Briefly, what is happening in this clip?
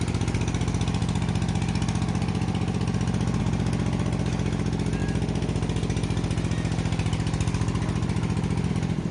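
Công nông farm truck's single-cylinder diesel engine running steadily with an even rapid chugging, working under load as the rice-laden truck pushes through deep mud.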